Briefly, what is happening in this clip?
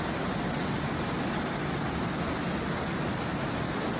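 Hailstorm: a dense, steady hiss of hailstones falling on a street and parked cars.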